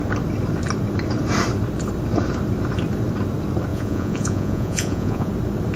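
A man chewing a bite of buttered almond flour bread: faint, irregular mouth clicks and small wet sounds.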